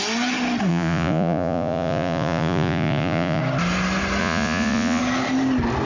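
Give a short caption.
Modified car engines revving and accelerating away one after another. The pitch climbs and drops back repeatedly as each car pulls off and blips through the revs, with abrupt changes where it cuts between cars.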